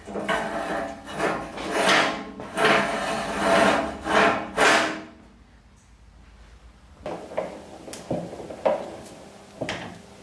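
Steel sliding tool rest pushed back and forth along the forge trolley's steel tube rails: a run of rough metal-on-metal scraping strokes for about six seconds. After that come a few scattered light clicks and taps.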